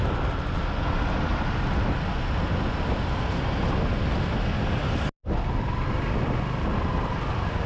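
Wind rush and road noise while riding a motorcycle, a steady heavy rumble on the microphone. The sound drops out completely for a split second a little over halfway through, then the same riding noise carries on.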